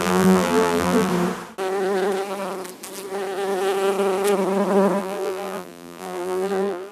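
Honeybees buzzing: a dense hum of many bees that cuts off sharply under two seconds in, followed by the buzz of a bee in flight whose pitch wavers, dropping out briefly twice.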